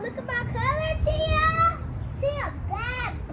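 A young girl's high-pitched voice in several short, sliding phrases with no clear words.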